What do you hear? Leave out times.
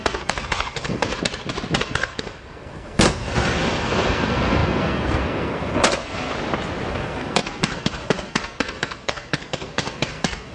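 Aerial firework shells bursting in a finale barrage.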